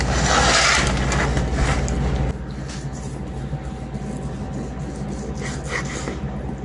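Aluminium foil crinkling as it is pulled back from a smoked brisket, loudest about half a second in. Then a long slicing knife sawing faintly through the brisket's crusty pepper bark.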